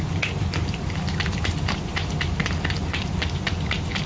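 Tabby cat eating wet cat food from a bowl: faint, irregular wet chewing clicks, several a second.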